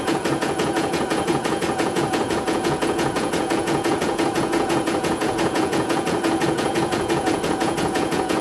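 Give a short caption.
CNY E900 computerized embroidery machine stitching a design: a steady run of rapid, even needle strokes as the hoop moves under the needle.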